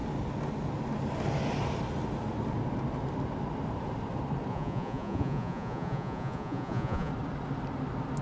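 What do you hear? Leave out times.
Car engine and tyre noise heard from inside the cabin while driving at a steady speed.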